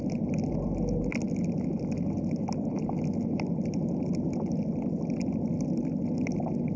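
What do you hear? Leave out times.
Underwater reef ambience: a steady low rush of water with a dense, irregular crackle of sharp clicks.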